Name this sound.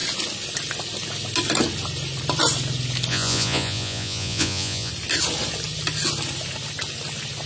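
cooking stir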